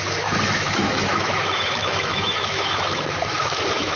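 Floodwater flowing across a waterlogged street: a steady noise of running water.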